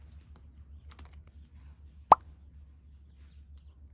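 Soft rustling of small plastic sticker packs and paper being handled, with a single short, loud pop that rises in pitch a little over two seconds in.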